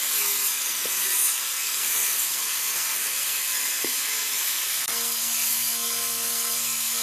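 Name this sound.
power tool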